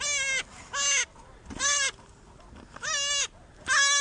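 Hunting dog baying at quarry hidden in a rock pile: five high, drawn-out yelps, about one a second.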